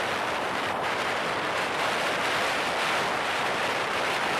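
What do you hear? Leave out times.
Heavy wind rushing over the microphone of a phone held by a passenger on a moving motorcycle, a loud, steady rush.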